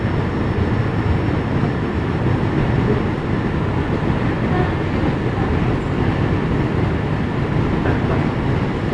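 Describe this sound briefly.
Steady, even low background noise of a rapid-transit station, with a faint steady high-pitched whine over it.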